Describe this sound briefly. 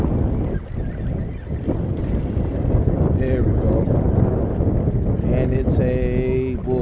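Strong wind buffeting the microphone: a dense, gusty low rumble throughout.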